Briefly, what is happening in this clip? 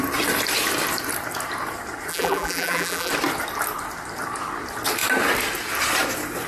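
Raw chicken pieces being dropped by hand into a metal pot of thick curry masala: soft wet plops and squelches at irregular intervals.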